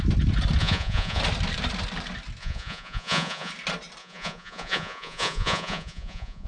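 Wind rumbling on the microphone for the first few seconds. Then a folding sheet-metal camp stove is handled, giving several sharp metallic clinks and knocks, the loudest about three seconds in.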